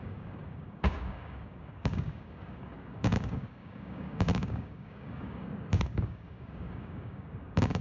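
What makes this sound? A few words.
fireworks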